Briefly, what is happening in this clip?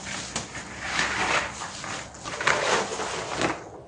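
A gasket kit's packaging rustling and crinkling as it is opened and the gaskets inside are sorted through, in irregular bursts with a few short clicks.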